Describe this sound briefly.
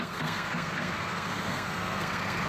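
JCB backhoe loader's diesel engine running steadily as the backhoe digs a trench, with scattered knocks and scrapes of the bucket in the soil.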